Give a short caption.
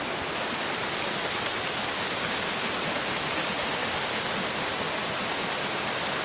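Rain-swollen creek water pouring over a small concrete dam and jetting out of its flume.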